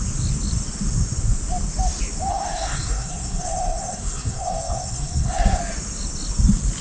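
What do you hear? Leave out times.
Riverside ambience: a steady high insect drone.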